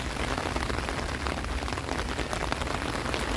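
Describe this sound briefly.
Steady rain falling on grass and floodwater, an even hiss of drops, with a low rumble underneath.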